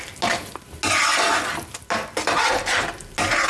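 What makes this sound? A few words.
stirring spoon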